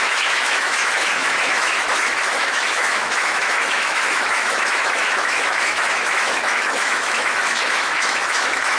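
Audience applauding steadily, a dense patter of many people's hand claps that begins to thin out near the end.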